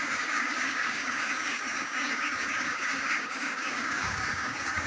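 A large flock of domestic ducks quacking all at once, hundreds of calls overlapping into a steady, continuous din.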